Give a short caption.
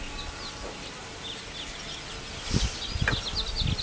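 Honeybees buzzing around an opened hive box while frames are worked by gloved hands.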